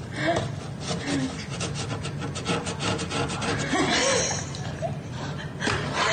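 Scratching and scraping on cardboard as a domestic cat paws and bites at a small toy poking through a gap in a box, with a run of quick scratches in the middle and sharper scrapes about four and six seconds in.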